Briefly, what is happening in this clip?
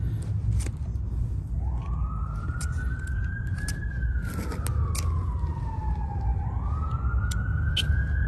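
Emergency vehicle siren in a slow wail.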